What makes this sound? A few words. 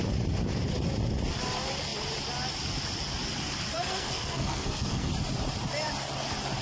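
boat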